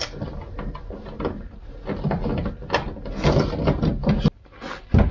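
Small plastic fasteners and the plastic engine undertray of a 2013 Kia Cee'd being worked loose by hand: irregular clicks, rattles and rustles, with a sharp scrape at the start and a dull knock near the end.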